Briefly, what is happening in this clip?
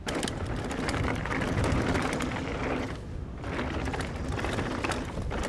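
Specialized Enduro mountain bike ridden fast down a dirt freeride trail.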